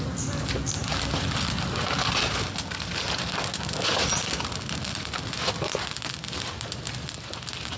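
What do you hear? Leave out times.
Dry twigs and leaf litter rustling, crunching and snapping in uneven bursts as they are handled and piled, with the crackle of a small twig fire catching.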